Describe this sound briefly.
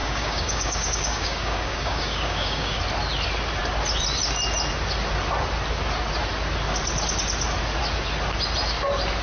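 Birds calling over a steady hiss.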